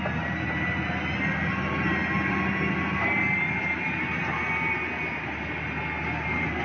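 SDLG G9190 motor grader's diesel engine running steadily under load, with a high whine that wavers in pitch over a low steady drone.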